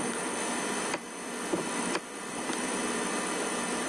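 Steady whirring machine hum with a few constant tones, dipping briefly twice, with a few faint clicks.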